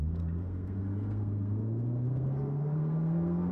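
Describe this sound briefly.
Sports car engine driven hard through an autocross cone course, heard from inside the open-top cockpit. The revs climb and fall again and again as the driver accelerates and lifts through the slalom.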